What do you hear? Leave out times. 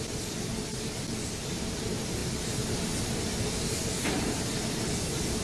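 Loud, steady industrial noise: a hiss and rumble of heavy machinery.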